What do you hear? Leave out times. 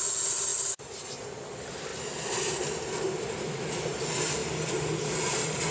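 Gauge 1 live-steam model of a DB class 01 steam locomotive running on its track.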